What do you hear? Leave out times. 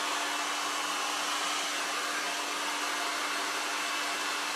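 Hair dryer running steadily, blowing wet poured paint across a tabletop.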